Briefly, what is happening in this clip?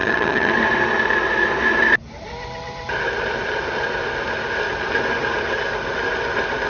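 Small DIY lathe spindle running steadily with a high whine while a tool turns a 5 mm steel shaft.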